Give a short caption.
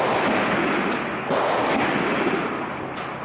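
F-Class target rifles firing at a 1,000-yard match.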